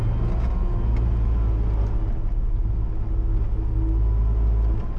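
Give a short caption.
Bobcat T650 compact track loader's diesel engine running under load, heard from inside the cab, its rumble rising and falling as the loader works. A few sharp knocks and rattles cut through.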